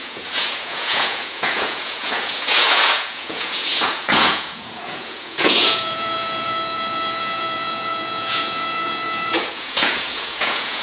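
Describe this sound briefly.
Paper rustling and handling noises in a small room.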